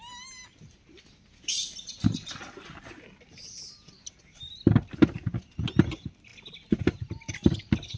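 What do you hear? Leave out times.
Rhesus macaques feeding on mango on a gravel road: irregular clicks and scuffs of handling and movement.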